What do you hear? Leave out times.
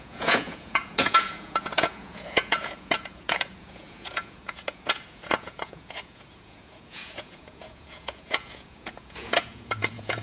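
Irregular metallic clicks and clinks from a VW Mk4 gear shifter assembly being worked apart by hand. The lever, its springs and the cast housing knock together as a screwdriver pries at them.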